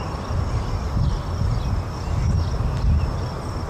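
Steady high-pitched insect trill from the grass, with irregular low rumbling thumps underneath.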